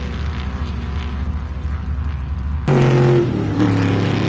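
Sand rail engine running hard as the car pulls away across the sand. A little over two and a half seconds in, there is a sudden cut to another sand car's engine, close and louder, running steady and then dropping to a lower pitch.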